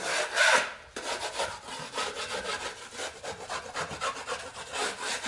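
Steel drywall knife scraping over not-yet-dry concrete-fill compound on a plaster wall in quick repeated strokes, knocking down the high spots. The loudest scrape comes about half a second in.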